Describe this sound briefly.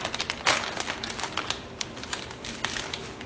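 Plastic bag crinkling and rustling as it is handled.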